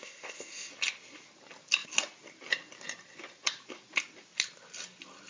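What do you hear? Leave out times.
Close-miked chewing and biting of food, with many irregular sharp clicks and crunches from the mouth.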